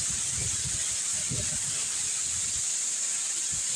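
Steady rushing hiss of water jetting out of a dam outlet and splashing down, with some low rumbling in the first couple of seconds.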